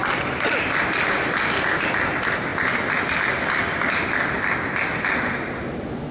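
Audience applauding a won point, a dense patter of clapping that dies away near the end.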